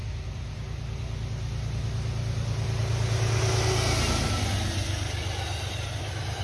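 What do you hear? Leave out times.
Amtrak passenger train passing close by.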